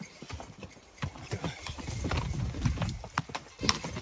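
Horse's hooves clopping on a rocky, gravelly trail: sharp, uneven clicks as they strike stones, over a low rumble.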